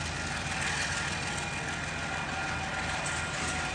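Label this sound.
freight train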